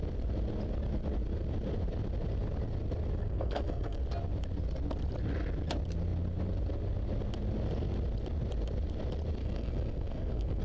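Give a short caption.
Jeep CJ7 engine running steadily as the Jeep drives over a rough dirt trail, under a heavy, constant rumble of wind on the microphone, with scattered clicks and knocks from the jolting.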